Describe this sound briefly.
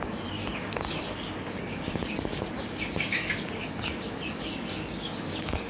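A brooder full of five-week-old chicks peeping and chirping without pause, with bursts of wing flapping.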